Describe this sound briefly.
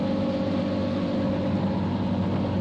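Motor rickshaw's engine running steadily while riding along the road, heard from inside the rickshaw.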